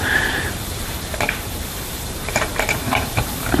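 A handful of faint, sharp computer mouse clicks, mostly in the second half, over quiet room tone.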